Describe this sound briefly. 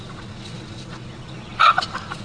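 Free-range fowl (chickens and guineafowl) calling.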